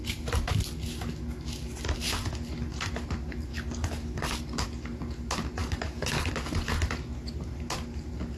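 Metal spoon stirring dish liquid in a plastic container: irregular light clicks and scrapes of the spoon against the plastic as salt is mixed in.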